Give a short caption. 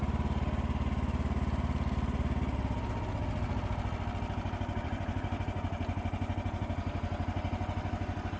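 Engine of a 1966 Sears Suburban 12 garden tractor running steadily as the tractor drives, exhausting through a small lawnmower-type muffler.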